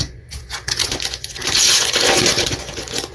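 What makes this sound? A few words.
booster pack wrapper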